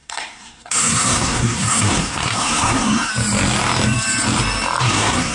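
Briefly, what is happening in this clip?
A few light clicks of a spoon against the bowl.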